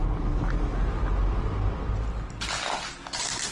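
Low rumble, then, near the end, loud crunching and clinking of broken debris and glass underfoot as someone walks over rubble in a bomb-damaged building.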